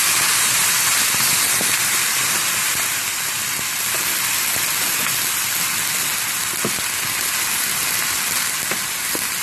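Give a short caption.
New York strip steaks sizzling on a flat-top griddle, held on edge with tongs to sear the sides.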